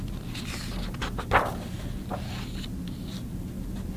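Page of a hardcover picture book being turned by hand: faint paper rustling and sliding, with one short, louder swish about one and a half seconds in.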